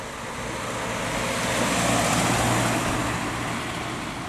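Mini Cooper S convertible driving past at low speed: a steady low engine note with tyre noise that swells as it nears, loudest about two to three seconds in, then fades as it pulls away.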